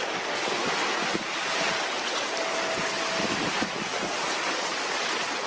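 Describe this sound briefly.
Wind buffeting the microphone over the steady wash of a choppy sea, rising and falling in gusts.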